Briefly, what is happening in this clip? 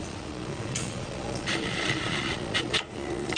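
Mouth sounds of eating curried snails: short bursts of sucking and smacking, broken by a few sharp clicks.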